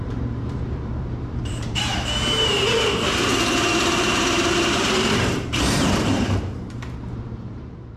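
Cordless drill boring a hole up through a wooden floor joist for cable: the motor starts about two seconds in and runs steadily with a whine for about three and a half seconds, stops briefly, then a short second burst, before the sound fades out.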